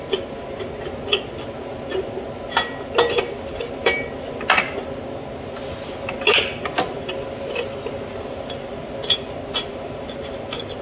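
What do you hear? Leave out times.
Light, irregular metallic clicks and taps as the finned cylinder of a Suzuki LT80 two-stroke engine is eased down over the new piston and onto the cylinder studs.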